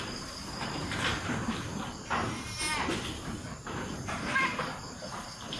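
Goat bleating in two short calls, one around the middle and one near the end, during a hand-assisted difficult kidding.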